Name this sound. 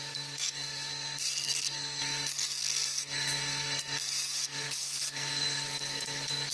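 MIG welder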